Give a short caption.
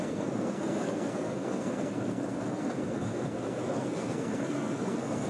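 Norry rail cart running along the track: a steady rattling rumble of its wheels on the rails.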